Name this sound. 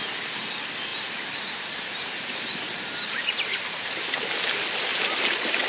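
outdoor ambience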